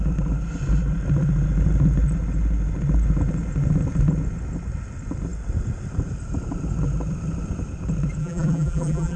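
Radio-controlled model trucks driving through snow: the electric motors and gearboxes make a steady high whine over a continuous low rumble.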